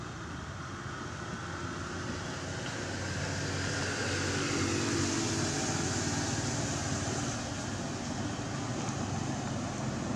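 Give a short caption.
Road traffic.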